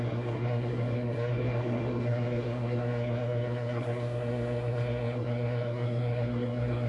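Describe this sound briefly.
Steady low mechanical hum made of several held tones.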